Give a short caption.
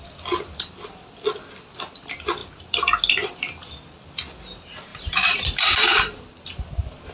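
Eating with the hand from a bowl of watered rice (pakhala): fingers mixing and scooping the soaked rice, with small clicks against the bowl and some chewing. Louder wet scrapes and squelches come in short bursts.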